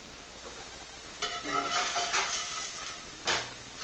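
A metal spatula knocks once, sharply, against a cast-iron skillet about three and a half seconds in; the rest is low kitchen background with faint quiet talk.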